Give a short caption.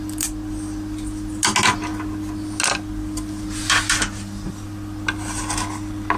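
Craft knife blade cutting and scraping through a thin wooden float stem on a plywood board, in irregular scrapes with sharp clicks, a few louder strokes among them. A steady low hum runs underneath.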